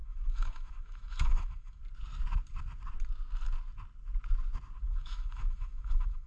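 Footsteps crunching and rustling through dry leaf litter at a steady walking pace, over a steady low rumble.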